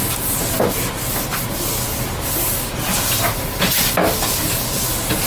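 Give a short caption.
A hand spray bottle squirting and a rag rubbing over the sanded, painted wooden cabinet.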